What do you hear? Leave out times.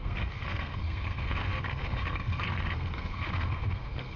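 Rigid inflatable boat running at speed over choppy sea: a steady low engine rumble mixed with rushing water and wind, muffled through a waterproof camera housing.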